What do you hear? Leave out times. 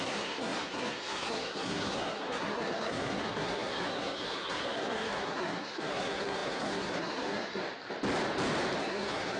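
A fireworks stall's stock, hundreds of fireworks set off all at once by accident, going off in a dense, unbroken barrage of bangs and crackling, loud throughout.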